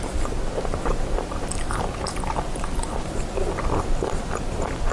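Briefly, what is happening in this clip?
A person chewing and biting food close to the microphone, with many short crunches and clicks scattered throughout.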